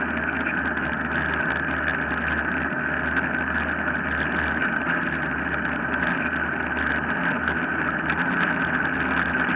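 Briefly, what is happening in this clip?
Steady rolling noise of a dog-drawn rig's wheels running on a tarmac path.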